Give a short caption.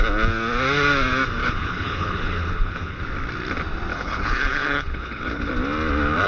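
KTM 250 SX two-stroke motocross bike engine at race pace, its pitch repeatedly rising and falling as the throttle is opened and shut through corners and gear changes.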